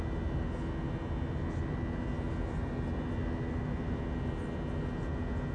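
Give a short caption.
Jet airliner cabin noise in flight: a steady roar of engines and airflow, with a low drone and a faint high whine held constant throughout.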